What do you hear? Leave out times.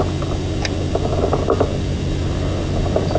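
Handling noises from a rod and baitcasting reel in a fishing kayak.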